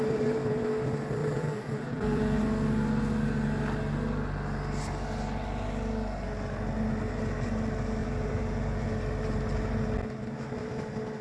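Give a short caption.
Bobcat T66 compact track loader's diesel engine running steadily with a constant whine as the machine moves.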